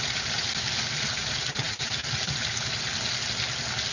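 Breaded chicken fried steaks frying in deep shortening in a cast-iron skillet: a steady sizzle of hot fat, with a couple of small pops about halfway through.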